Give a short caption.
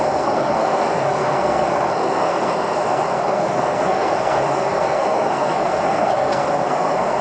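Propane burner firing a small 5-inch melting furnace at full heat, running with a steady, even rushing noise.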